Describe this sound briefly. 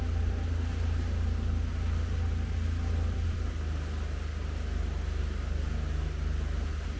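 Motorboat engine running at a steady cruising speed, a low rumble with water and wind noise.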